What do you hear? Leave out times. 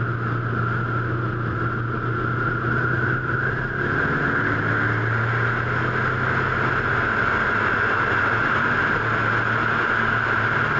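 Car engine running hard at track speed, with steady wind and road noise.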